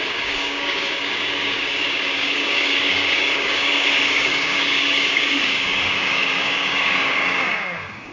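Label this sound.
blender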